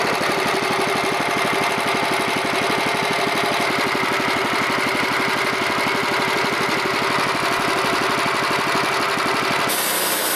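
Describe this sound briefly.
Norwood portable bandsaw mill's gas engine running steadily.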